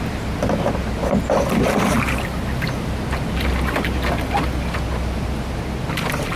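A corgi splashing through shallow water in a plastic kiddie pool: two spells of sloshing and splashing, about half a second in and again near the end, with a few softer splashes between.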